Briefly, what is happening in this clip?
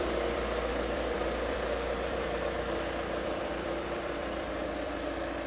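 Steady low electrical hum, with a constant mid-pitched tone held over it: the drone of running electrical equipment.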